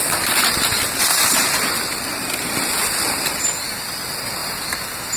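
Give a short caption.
Rustling of grass and dry leaf litter with handling noise as the phone is moved through undergrowth.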